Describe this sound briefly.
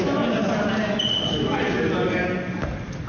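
Indistinct voices of several people echoing in a large gymnasium.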